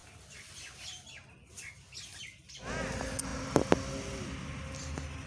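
Small birds chirping and tweeting over outdoor background noise. About halfway through, the background gets louder and a couple of sharp clicks sound close together.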